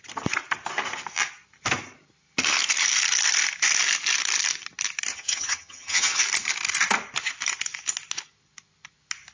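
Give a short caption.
Plastic packaging bags crinkling and rustling in irregular bursts as they are handled, with light knocks and clinks of parts in a plastic tool case.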